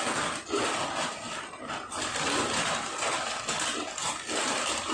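Potato chips being bitten and chewed, an irregular run of crisp crunches.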